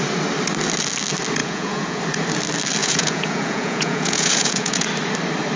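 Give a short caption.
10-shot Roman candle firing.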